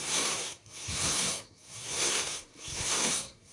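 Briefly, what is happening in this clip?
Domestic flat-bed knitting machine carriage pushed back and forth across the needle bed, a rasping clatter of the needles on each pass as it knits plain rows.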